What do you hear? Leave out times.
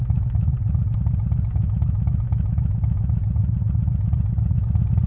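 Harley-Davidson Softail's 124-cubic-inch S&S Evo V-twin running under way.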